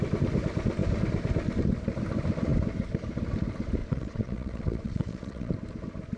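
Wind buffeting the microphone of a camera on a small moving river boat: an irregular low rumble and flutter that eases off toward the end.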